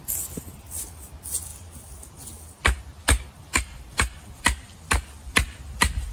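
An iron hammer striking the top of a bamboo stake and driving it into the ground: nine sharp knocks, about two a second, starting about three seconds in.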